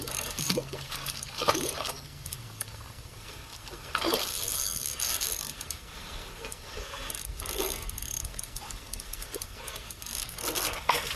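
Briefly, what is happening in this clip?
Light water splashing from a hooked trout thrashing at the surface in the shallows, in scattered short bursts.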